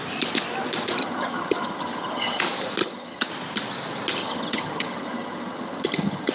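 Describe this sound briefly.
Small rubber rain boots stepping and stomping in a shallow puddle on pavement.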